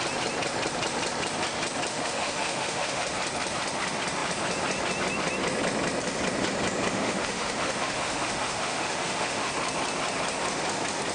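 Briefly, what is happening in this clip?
Automatic side-seal bag-making machine for polyethylene and polypropylene film, rated at 300 bags a minute, running at speed: a fast, even mechanical clatter over a steady hiss.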